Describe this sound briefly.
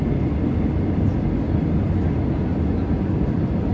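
Airbus A320 cabin noise heard through the window seat: a steady rush and engine hum on final approach.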